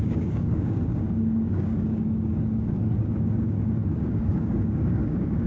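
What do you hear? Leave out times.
Cabin noise of a Boeing 737-800 during its landing rollout, heard from a window seat: the loud, steady roar of its CFM56 engines and the airflow as the jet decelerates on the runway with its spoilers raised.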